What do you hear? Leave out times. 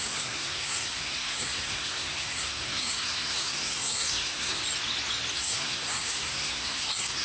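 Steady rain falling on leaves, with songbirds chirping and twittering over it in several bursts and a thin high call repeated through it.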